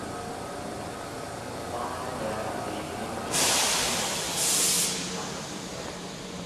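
Two loud hisses of compressed air let out by a stationary Seibu 3000-series electric train, the first about a second long and the second a little shorter, over the steady hum of the train at the platform.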